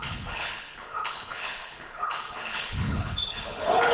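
Table tennis rally: the celluloid-type ball clicking off bats and table about twice a second, each hit with a short ping. Near the end crowd applause swells up as the point ends.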